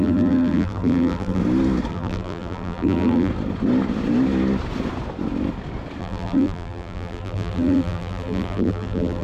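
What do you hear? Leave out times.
Beta 300 two-stroke enduro motorcycle ridden off-road, its engine revving up and falling back over and over as the throttle is worked.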